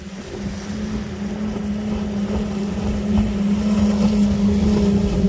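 Five outboard engines on a fast center-console powerboat running at speed, a steady drone that grows louder as the boat draws near.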